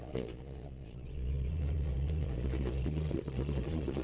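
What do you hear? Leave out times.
Jeep Cherokee XJ engine revving up and falling back in repeated short bursts as the Jeep crawls over rock, with scraping and knocks from the tires and underbody on the rocks.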